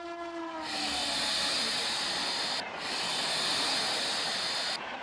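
A train horn fading out with a slightly falling pitch, then a loud steady hiss that starts abruptly, breaks off briefly a little past halfway and cuts off sharply near the end.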